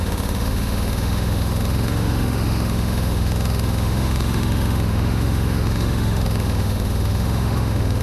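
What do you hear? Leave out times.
Argo 6x6 amphibious ATV's engine running steadily as the vehicle drives along.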